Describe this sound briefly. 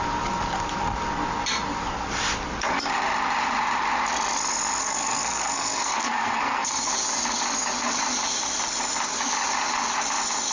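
A gouge cutting a spinning glued-up padauk and mahogany bowl on a wood lathe.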